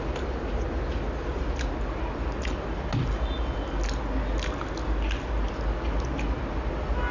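Close-up eating sounds: wet chewing and lip smacks, with soft squishing as fingers work fish curry and rice. There is one sharp knock a little past the middle, over a steady low hum.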